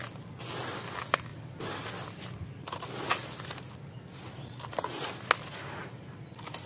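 Dry crushed concrete powder and grit crumbling through hands and falling into a plastic basin, in repeated gritty pours and crunches. A few sharp clicks come from small pieces striking the pile, one about a second in and one near the end.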